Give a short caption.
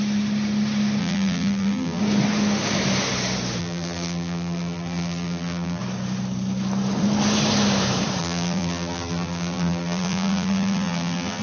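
Nissan Patrol 4WD's engine running at a steady pitch while driving off-road.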